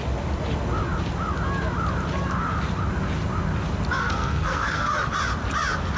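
A bird giving harsh calls in quick succession, in two runs, the second louder, over a steady low rumble.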